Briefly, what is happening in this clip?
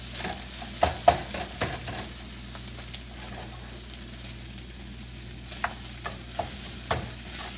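Fried rice with egg sizzling faintly and steadily in a nonstick frying pan, with irregular knocks and scrapes of a utensil stirring the rice against the pan.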